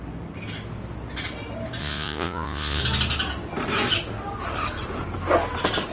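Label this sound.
compression tester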